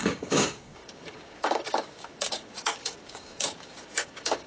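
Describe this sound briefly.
Wooden strips knocking and clacking against each other, with the metal and plastic parts of bar clamps clicking, as the strips are set up and clamped for a glue-up. The knocks come singly and in quick runs, irregularly.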